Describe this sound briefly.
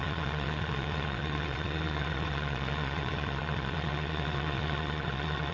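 Vintage tractor engine running steadily under load, driving a threshing machine by a long flat belt; the thresher adds steady higher-pitched machine tones over the low engine drone.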